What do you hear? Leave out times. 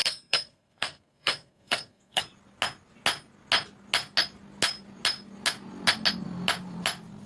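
Hand hammer forging a red-hot steel knife blade on an anvil.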